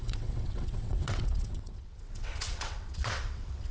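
Wood fire burning in a fireplace, crackling with several sharp pops over a steady low rumble. The loudest pop comes about three seconds in.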